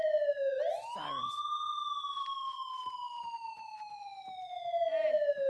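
Police siren wailing: its pitch jumps up quickly about half a second in, falls slowly for about five seconds, then jumps up again near the end.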